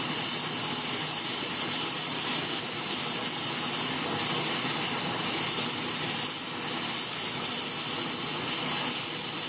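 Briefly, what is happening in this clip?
Gas brazing torch flame hissing steadily and high while it heats the edge of a cane-sugar mill hammer, brazing on TufCote hardfacing cord.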